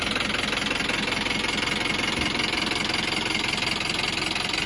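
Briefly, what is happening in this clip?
Mahindra Bolero Pickup's engine running steadily with its hydraulic tipping body raised.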